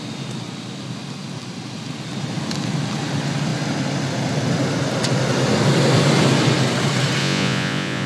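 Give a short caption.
Toyota Land Cruiser with its 5.7-litre V8 driving past on a dirt trail.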